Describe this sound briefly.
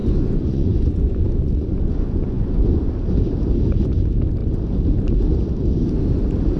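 Wind buffeting a helmet-mounted camera's microphone as a snowboarder rides downhill: a steady, loud rumble.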